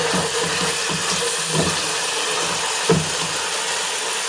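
Minced beef sizzling steadily in an enamelled cast-iron pot, with a wooden spoon scraping through it every second or so as it is stirred.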